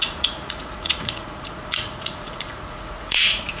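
Small plastic clicks and taps as a white plastic housing part is fitted onto a small toy gearbox, with one sharp loud snap near the end as the part clicks into place.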